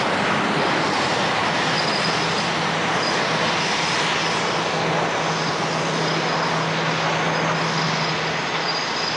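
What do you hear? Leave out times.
Airbus A320-200 airliner's jet engines during touchdown and landing roll.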